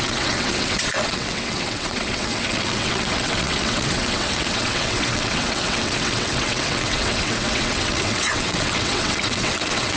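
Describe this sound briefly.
Snow peas and sausage sizzling steadily in a frying pan as they are stir-fried.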